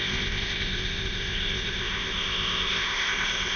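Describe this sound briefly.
Kioti CK3510 compact tractor's three-cylinder diesel engine running steadily as the tractor works its front loader and snow pusher.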